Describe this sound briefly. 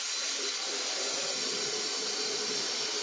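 Tap water running steadily from a faucet and splashing over a hedgehog held under the stream in a sink basin.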